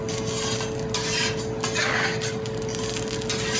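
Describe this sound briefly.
Shrimp heads and asparagus sizzling on a hot teppanyaki iron griddle, with metal utensils clicking and scraping against the plate at irregular moments.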